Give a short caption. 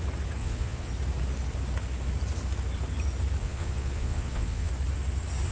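Steady outdoor insect chorus.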